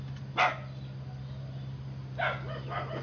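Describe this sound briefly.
Dog barking repeatedly, in bursts of quick, sharp barks with pauses between, over a steady low hum.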